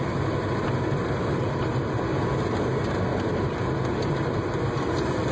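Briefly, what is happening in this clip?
John Deere tractor's diesel engine running steadily under way, heard from inside the cab.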